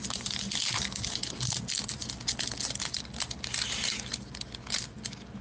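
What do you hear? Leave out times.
Foil wrapper of a baseball card pack being torn open by hand, with irregular crinkling and ripping.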